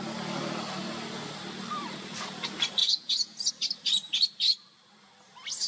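Baby macaque crying: a rapid string of short, high-pitched squeals, about five a second, starting about halfway in, with a few more near the end. A noisy hiss fills the first half.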